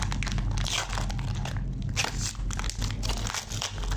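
Foil toffee wrapper crinkling as it is pulled open by hand, in quick irregular bursts of rustling.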